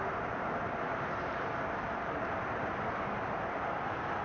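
Caterpillar demolition excavator's diesel engine running steadily, a constant machine noise with no crashes or impacts.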